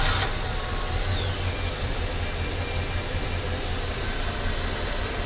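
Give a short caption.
Twin MerCruiser 5.0 small-block V8 marine engines, heard up close in the open engine bay.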